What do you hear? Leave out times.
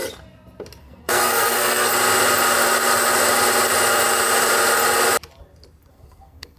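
Milling machine running as it drills a small hole in a shaft key held in a machine vise: a loud, steady machine whir with a cutting whine.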